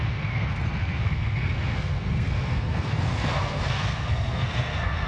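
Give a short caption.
Airbus A330's twin turbofan engines at takeoff power as the airliner accelerates down the runway past the listener: a loud, steady rumble with a high whine that drifts slightly down in pitch.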